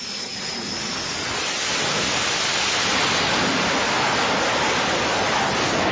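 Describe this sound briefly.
Fighter jet engines running loudly during carrier landings and launches.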